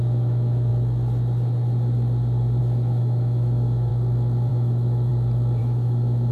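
Steady low electric hum of the sewing machine's motor running while the machine is not stitching.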